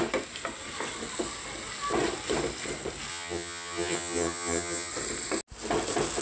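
Minced mutton sizzling as it is fried in a nonstick pan over a medium gas flame, with a wooden spatula scraping and turning it in irregular strokes. This is the bhuno stage, where the keema is fried down thoroughly. The sound cuts out briefly about five and a half seconds in.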